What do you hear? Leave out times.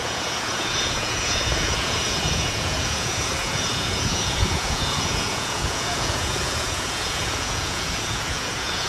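Twin General Electric F404 turbofans of an F/A-18D Hornet on the ground, taxiing: a steady jet rumble with a high-pitched turbine whine.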